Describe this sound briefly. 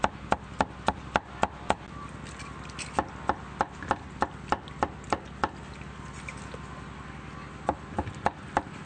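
Cleaver chopping on a thick round wooden chopping block, mincing fish roe into ground pork.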